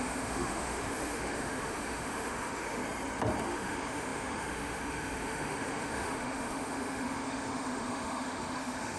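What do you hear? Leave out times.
Amada punch and die tool grinder's 1 hp three-phase electric motor running steadily.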